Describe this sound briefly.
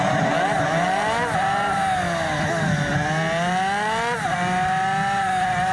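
Yamaha TW125's single-cylinder four-stroke engine pulling the bike along, heard from onboard.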